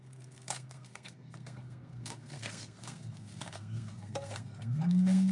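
Plastic shrink-wrap on round pine boards being handled and torn, with scattered crinkles and clicks. A low hum runs underneath and rises in pitch about four and a half seconds in, becoming the loudest sound.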